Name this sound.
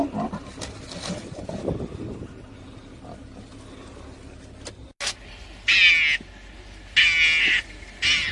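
mongoose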